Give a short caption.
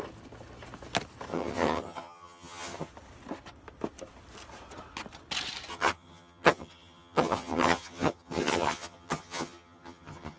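Cardboard shoe boxes being handled, folded and crushed underfoot on pavement.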